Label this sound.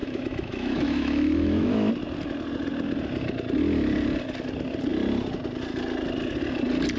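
dirt bike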